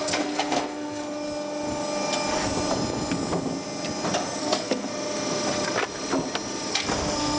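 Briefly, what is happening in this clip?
TMS-45 firewood saw-splitter running.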